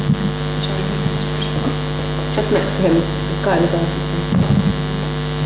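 Steady electrical mains hum, with faint voices in the room and two soft knocks, about a third of a second in and near the end.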